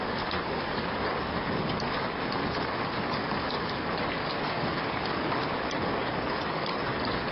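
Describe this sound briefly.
Steady rain falling, with many sharp separate ticks of drops striking a hard surface.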